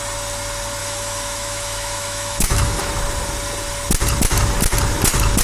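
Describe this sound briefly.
Edgun Leshiy 2 semi-automatic PCP air rifle in 6.35 mm firing.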